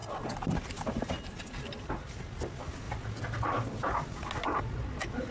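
Scattered light clicks and taps of metal tools and parts being handled on a brush cutter engine, with two sharper knocks about a second in and a cluster of softer clicks later.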